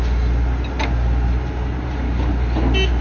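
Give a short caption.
Caterpillar 312C hydraulic excavator's diesel engine running steadily with a low drone while the machine works.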